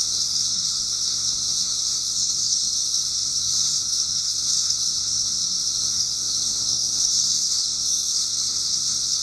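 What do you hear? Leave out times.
Dense chorus of 17-year periodical cicadas singing in the trees.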